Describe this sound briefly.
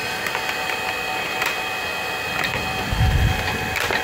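Toshiba Satellite Pro 420CDT laptop running: a few faint, irregular clicks over a faint steady whine.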